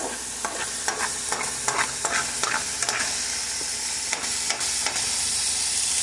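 Sweet peas, diced carrots and onion sizzling in hot oil over high heat, the heat kept up so their water cooks out. A utensil stirs and scrapes them against the pan in short irregular strokes over the steady sizzle.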